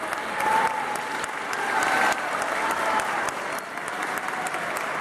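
Audience applauding, with a few voices calling out over the clapping.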